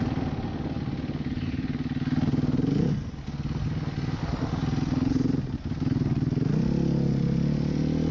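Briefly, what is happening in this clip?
Motorcycle engine running while being ridden slowly, its pitch rising and falling again and again as the throttle is opened and closed, with short dips between pulls.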